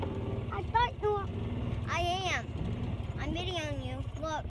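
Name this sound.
golf cart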